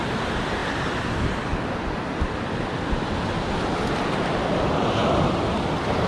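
Ocean surf breaking and washing up a sand beach, with wind buffeting the microphone; the wash swells about four and a half seconds in.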